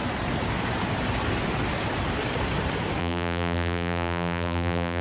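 Artificial indoor waterfall and stream splashing steadily over rocks into a pool, a constant rushing of water.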